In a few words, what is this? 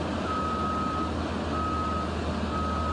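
reversing alarm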